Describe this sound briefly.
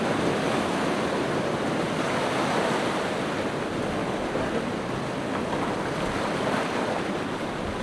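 Ocean surf: waves breaking and washing in a continuous rush of noise that slowly swells and eases.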